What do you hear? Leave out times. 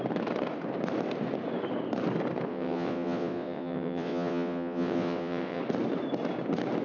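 Fireworks and firecrackers going off without pause: many overlapping bangs and crackles.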